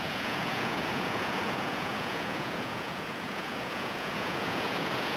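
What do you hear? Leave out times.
Small Black Sea waves breaking and washing up a sandy beach, the surf swelling and easing in slow surges.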